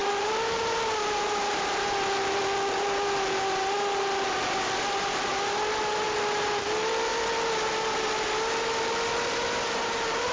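Racing drone's brushless motors and propellers whining at a steady pitch that wavers with throttle and steps up slightly about six and a half seconds in, over a loud even hiss.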